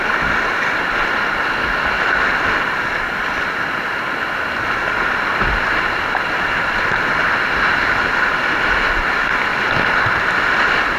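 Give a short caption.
Rushing whitewater of a river rapid heard from a kayak being paddled through it.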